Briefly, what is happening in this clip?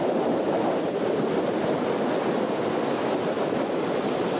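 Strong wind buffeting the microphone, a loud steady rushing noise.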